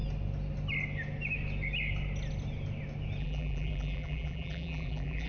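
Small birds chirping: many short, rising-and-falling calls, a few louder ones a second or two in, over a low steady hum.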